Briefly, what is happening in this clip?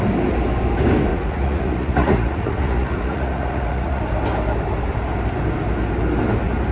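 Keihan 3000 series electric train running at speed, heard from the driver's cab: a steady wheel-on-rail rumble with scattered clicks, and a faint whine from its Toyo IGBT-VVVF traction equipment.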